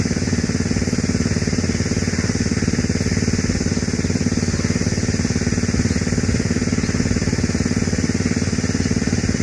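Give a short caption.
Steady low mechanical hum, like an engine running.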